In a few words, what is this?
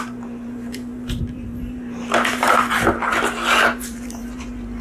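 foil pan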